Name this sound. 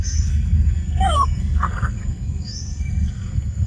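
bird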